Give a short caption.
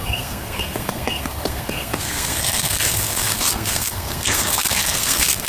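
Bare hands kneading raw minced meat with spices in a bowl.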